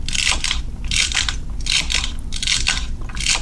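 Knife slicing through celery stalks, a crisp crunch with each cut, about one cut every two-thirds of a second.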